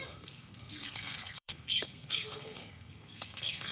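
Mutton curry with tamarind water bubbling in a clay pot over a wood fire as it comes to the boil. Chickens cluck now and then.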